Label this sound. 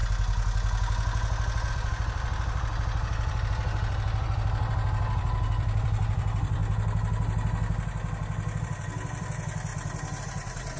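ATV engine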